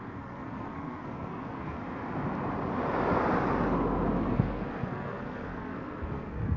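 A car passing along the street, its tyre and engine noise rising to a peak about three and a half seconds in and then fading away, over a steady outdoor background.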